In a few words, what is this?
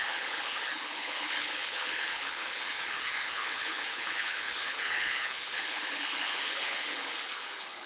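grinder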